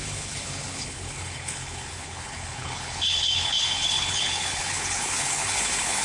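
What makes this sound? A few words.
racing bicycles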